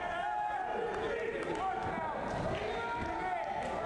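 Spectators at a wrestling match shouting and calling out to the wrestlers, several voices overlapping at once, with a few short sharp knocks.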